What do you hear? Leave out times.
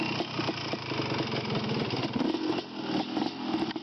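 Honda TRX250R quad's two-stroke single-cylinder engine running and revving under a rider.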